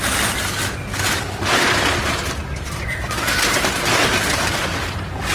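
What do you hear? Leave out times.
Dry leaf litter swept aside by hand in quick, repeated swishes, a rustling scrape with each stroke.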